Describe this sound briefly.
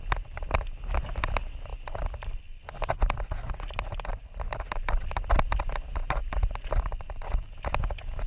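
Mountain bike descending fast on dry, rocky dirt singletrack: tyres on loose dirt and the bike rattling and clattering over rocks, with wind rumbling on the microphone.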